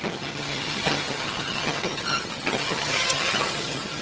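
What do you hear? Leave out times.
Vintage passenger coaches rolling slowly past on curved track, their steel wheels clicking over the rail joints, with a few brief high wheel squeals on the curve.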